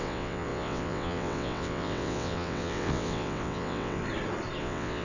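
Steady chorus of insects, with one brief call falling sharply in pitch about three seconds in.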